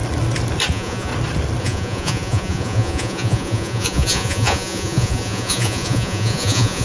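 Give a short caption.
A metal spoon scraping and clicking against a pot as rice, dal and vegetables are stirred and fried, with scattered clicks throughout over a steady low hum.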